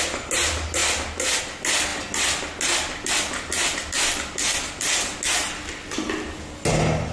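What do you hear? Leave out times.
Trigger spray bottle misting water onto potting soil in a small pot.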